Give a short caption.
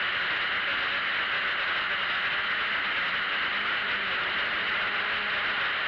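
Steady, loud whirring hiss of a small drone's motors and propellers, heard through its onboard camera's microphone.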